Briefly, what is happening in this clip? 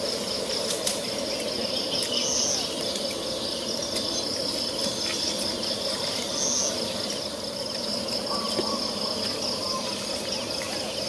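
Insects chirring in a steady, fast-pulsing trill.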